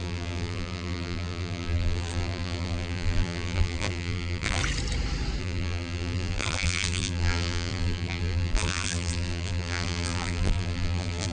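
Water-filled balloons being handled and set down on wet asphalt: a few short wet taps and sloshes, the loudest a quick cluster about six and a half seconds in, over a steady low rumble.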